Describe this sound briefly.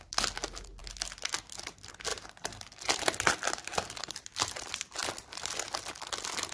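Clear cellophane wrap being torn and peeled off a small cardboard cosmetics box, crinkling.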